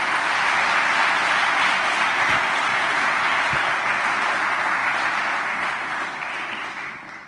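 Audience applauding: a steady round of clapping that dies away about seven seconds in.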